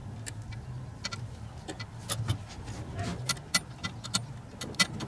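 Socket ratchet clicking in short, irregular runs of sharp metallic clicks, tightening the mounting bolts of a new throttle position sensor on the throttle body. The clicks come closer together about halfway through.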